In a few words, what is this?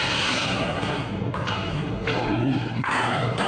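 table tennis ball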